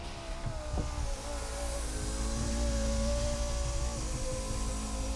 Sound effects > Vehicles
Ford 115 T350 - Window up
A2WS, Mono, France, Tascam, 115, Ford, Ford-Transit, SM57, Van, Single-mic-mono, T350, 2003, Vehicle, 2025, Old, FR-AV2, August, 2003-model